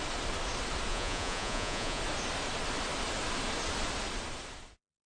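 Forest stream water flowing in a steady, even rush that fades out about four and a half seconds in.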